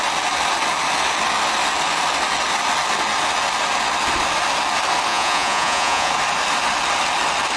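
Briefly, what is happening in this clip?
Steady, even whooshing noise that holds at the same level without change.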